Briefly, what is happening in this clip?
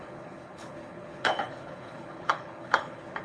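Metal brownie-pan divider grid being set into a metal baking tray.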